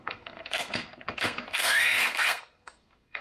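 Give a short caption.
Cordless drill-driver spinning up in two short bursts, each with a rising whine, as it backs out the 12 mm brake caliper mounting bolts. A run of light clicks comes before the first burst.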